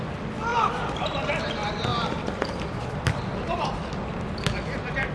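A football kicked and bouncing on a hard-surface court: several sharp thuds, the loudest about halfway through, amid shouts from players.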